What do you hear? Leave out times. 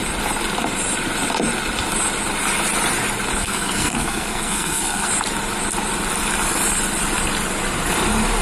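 Tata Nexon SUV driving slowly over a rough, stony dirt track, its engine and tyre noise growing louder as it approaches, with scattered sharp clicks.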